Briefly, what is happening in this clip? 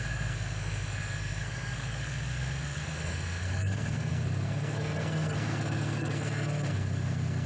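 2007 Jaguar XK's 4.2-litre V8 through a Magnaflow exhaust, running on a hub dyno.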